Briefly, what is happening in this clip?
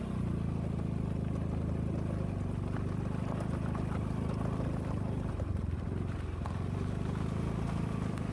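Small motorcycle engine running steadily while the bike is ridden.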